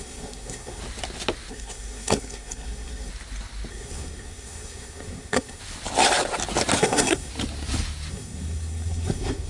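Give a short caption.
Scattered clicks and knocks of the plastic reverse-lock collar at the base of a Saab 900's manual gear lever being handled.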